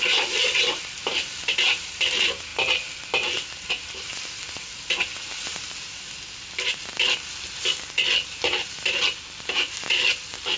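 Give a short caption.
Minced garlic sizzling in hot oil in a wok, with a steady hiss.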